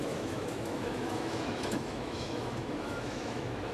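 Passenger elevator car running in its shaft: a steady mechanical rumble, with a single sharp click about one and a half seconds in.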